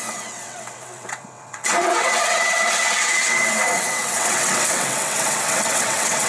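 Engine fed by a Holley marine carburetor being started on a test stand: after a short lull it suddenly fires about one and a half seconds in, then settles into running. It runs badly and too rich, the carburetor flooding over, which the tester takes for something blown out inside the carb.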